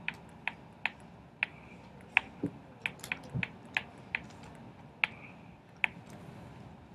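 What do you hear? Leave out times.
Pen tip tapping and scratching on a writing surface while handwriting.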